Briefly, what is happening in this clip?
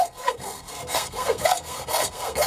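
Hand hacksaw cutting through a plastic chopping board in even, regular back-and-forth strokes, each stroke a rasp.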